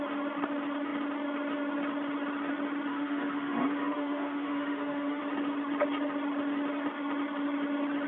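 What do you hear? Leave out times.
Steady hum and hiss of an open space-to-ground radio channel, with a low droning tone held throughout.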